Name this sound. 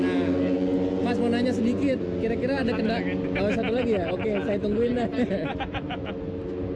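racing motorcycle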